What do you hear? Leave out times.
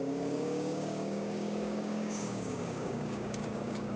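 Turbocharged Subaru Impreza flat-four engine pulling hard through the gears, heard from inside the car. Each time the revs drop for a shift, the HKS Sequential dump valve lets out a short, loud hiss.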